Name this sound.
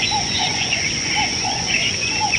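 bird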